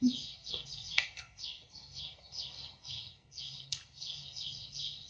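A small bird chirping rapidly and without a break, about four short chirps a second, over soft eating sounds, with a sharp utensil click about a second in.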